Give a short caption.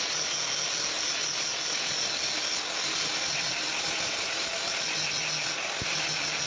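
Handheld angle grinder running steadily with its grinding disc pressed against the steel blade of a khara, sharpening it: a high whine over the hiss of disc on steel, with a few brief dips as the pressure eases.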